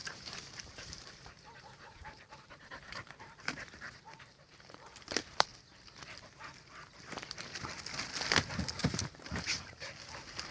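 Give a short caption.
Dry scrub and twigs rustling and crackling as podenco hunting dogs push through the brush, with scattered sharp snaps and stretches of busier rustling.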